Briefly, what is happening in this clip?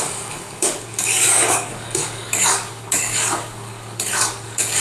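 Spatula scraping around a kadai while stirring thick tarka (moong dal with egg), about a dozen uneven strokes, with a couple of sharper clacks against the pan's side.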